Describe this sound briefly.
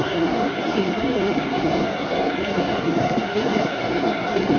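Japanese level-crossing warning bell ringing steadily.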